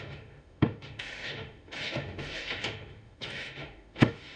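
A wrench tightening a locking nut onto a carriage bolt through a steel shelf bracket: a string of short scraping strokes of metal on metal, with a sharp metal click about a second in and another near the end.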